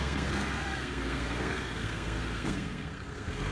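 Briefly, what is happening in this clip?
Kubota diesel engine running steadily off camera.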